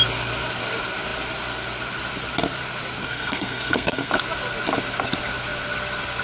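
Suzuki 300 hp four-stroke V6 outboard motor running steadily, a high whine over a low hum, with a few sharp clicks or knocks about two and a half to four and a half seconds in.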